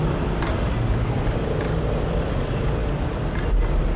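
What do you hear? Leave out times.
City street traffic.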